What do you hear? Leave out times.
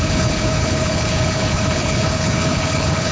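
Helicopter cabin noise as it descends to land: a steady turbine whine at two fixed pitches over a loud, constant rotor and engine rumble.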